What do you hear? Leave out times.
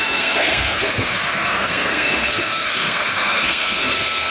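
Makita handheld blower running steadily, a continuous rushing hiss of air with a faint steady whine from its fan, blasting dust and straw off a combine harvester's machinery.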